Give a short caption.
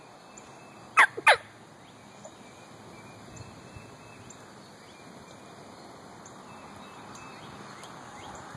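Turkey yelping.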